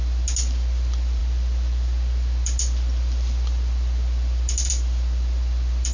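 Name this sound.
computer mouse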